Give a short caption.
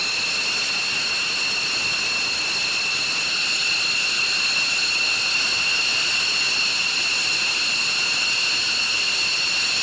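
F-15E Strike Eagle jet engines running on the ground: a steady high-pitched whine over a hiss.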